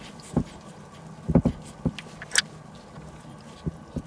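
A metal spoon spreading and pressing sticky meat paste into a bacon-lined cast-iron loaf pan: soft, irregular clicks and taps, about nine scattered through the few seconds.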